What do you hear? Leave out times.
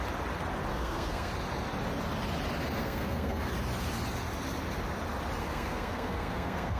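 Steady rushing roar of passing road traffic, mixed with wind on the microphone, with a faint low engine hum underneath.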